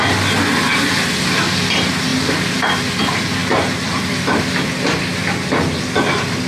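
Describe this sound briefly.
Potatoes and onions sizzling as they fry in ghee in a steel pot, with a metal ladle scraping and knocking against the pot as they are stirred.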